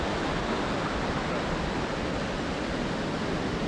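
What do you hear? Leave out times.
Steady rush of ocean surf breaking on a beach, with wind blowing across the microphone.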